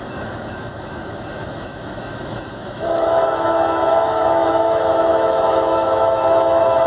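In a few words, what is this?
train horn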